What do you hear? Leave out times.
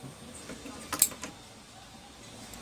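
Handling noise from working inside an opened induction cooker: a few sharp clicks and a clatter.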